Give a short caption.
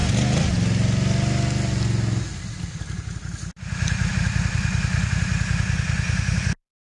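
ATV engines running and revving.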